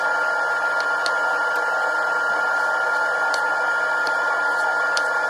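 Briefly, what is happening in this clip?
Chef's knife slicing carrots on a wooden cutting board: scattered, uneven clicks of the blade meeting the board, faint under a steady hiss with a constant high tone.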